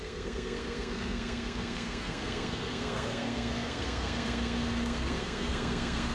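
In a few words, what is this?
car horn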